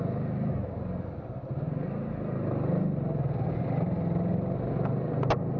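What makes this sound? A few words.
motorcycle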